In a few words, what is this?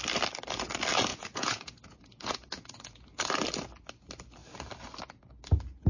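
card pack wrapper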